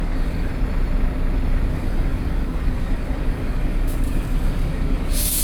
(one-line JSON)
{"title": "Sec., Zhongshan Rd., 蘇澳鎮聖湖里 - Traffic Sound", "date": "2014-07-28 13:19:00", "description": "At the roadside, Traffic Sound, Trains traveling through, Hot weather", "latitude": "24.61", "longitude": "121.83", "altitude": "25", "timezone": "Asia/Taipei"}